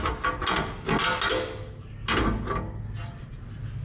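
Metal clinks and knocks, some briefly ringing, from hand tools and bolts worked against the stump grinder's steel mulch plate while it is fitted. Most of the strikes fall in the first two and a half seconds.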